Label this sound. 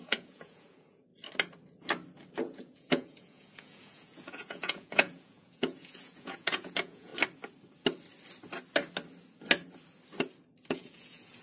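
wrench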